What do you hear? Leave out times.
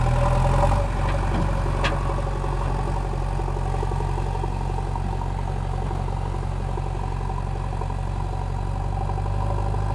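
JCB backhoe loader's diesel engine running as it pushes soil with its front bucket, a steady drone that shifts in pitch a few times.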